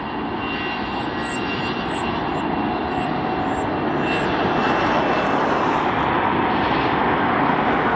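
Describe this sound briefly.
Airbus A380 jet engines on final approach and landing.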